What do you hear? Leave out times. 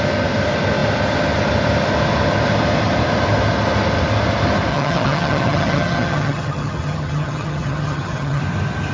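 Claas Lexion combine harvester running steadily at work.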